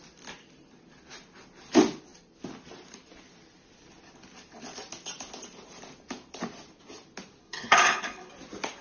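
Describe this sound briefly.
Cardboard shipping box being opened with scissors: scattered sharp clicks, snips and knocks as the packing tape is cut and the flaps are handled.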